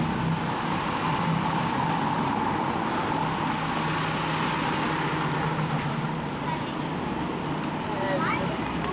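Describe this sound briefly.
Street ambience: steady traffic noise and voices of passers-by.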